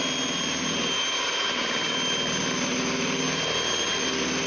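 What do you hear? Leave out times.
A small electric kitchen appliance motor running steadily for the whole time, with a constant high-pitched whine over a whirring noise.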